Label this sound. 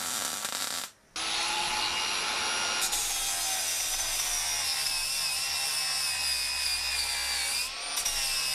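angle grinder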